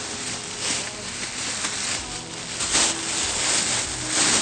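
Thin plastic bag crinkling and rustling in uneven scrunches as used bath towels are stuffed into it.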